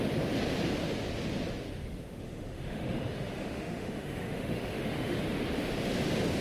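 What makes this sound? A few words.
ocean waves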